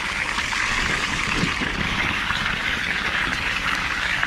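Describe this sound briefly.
Whole fish frying in a pan.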